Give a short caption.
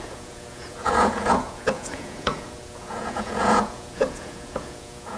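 Chisel paring wood to trim a hand-cut through dovetail joint for fit.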